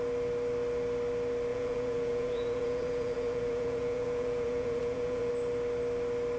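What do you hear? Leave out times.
Egg incubator's fan motor running with a steady hum on one strong pitch.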